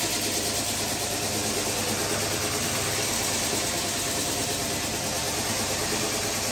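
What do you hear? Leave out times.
Terrazzo (chips) floor grinding machine running steadily: a constant motor hum with several steady tones, under the noise of its abrasive stones grinding the stone floor down to clean and level it for polishing.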